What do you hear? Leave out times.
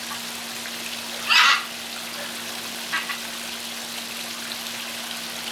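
Tiered stone garden fountain with water spilling and trickling steadily over its scalloped bowls, under a steady low hum. A few brief sharp sounds cut in over the water.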